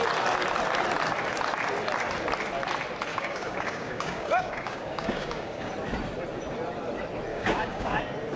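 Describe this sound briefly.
Hall crowd shouting and cheering as a Greco-Roman wrestling throw lands.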